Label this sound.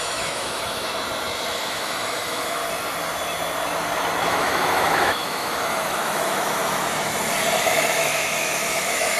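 ambient noise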